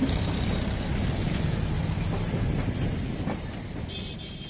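Short passenger train's coaches rolling along the rails and moving away, a low rumble that fades steadily as the last coach passes.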